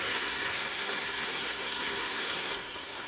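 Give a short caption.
Water at a rolling boil in a large stainless-steel stockpot.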